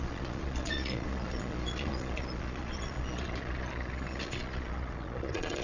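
Low steady background noise with scattered faint clicks, then a brief rapid clatter of clicks near the end that cuts off suddenly.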